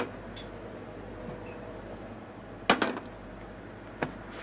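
Glasses set down on a wooden bar counter: a few sharp knocks over quiet room tone, the loudest about three seconds in with a short ring.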